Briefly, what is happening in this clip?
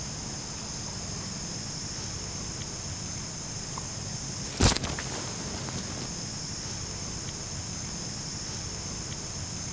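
A compound bow shot.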